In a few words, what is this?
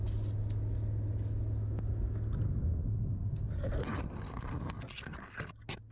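tree branches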